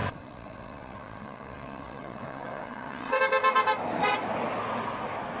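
Car horn beeping in a quick string of about six short toots a little over two and a half seconds in, with one more short toot just after, over the low sound of cars running past.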